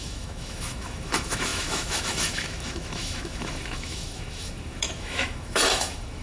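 Small clinks, rubbing and rustling of someone rummaging through things, with one sharp clack about five and a half seconds in, the loudest sound.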